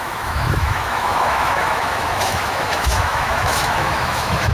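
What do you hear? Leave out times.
Footsteps walking through dry grass.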